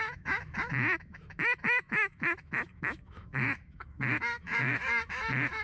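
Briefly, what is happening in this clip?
Mallard quacking.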